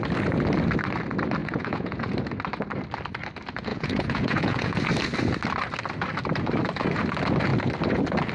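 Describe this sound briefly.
Hoofbeats of two horses running fast on a hard track, heard from the saddle of one of them: a dense, continuous drumming of hooves with rushing noise underneath.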